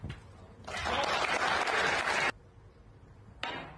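Arena audience applauding for about a second and a half, cut off abruptly, with sharp clicks of snooker cue and balls before and after it.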